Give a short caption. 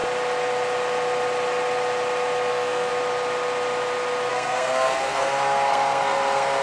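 MÁV M61 Nohab locomotive's 16-cylinder EMD 567 two-stroke diesel engine, heard from inside the engine room, running under load.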